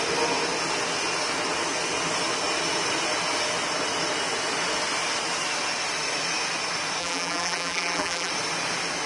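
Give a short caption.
F/A-18 Super Hornet jet engines running: a steady, hiss-like roar.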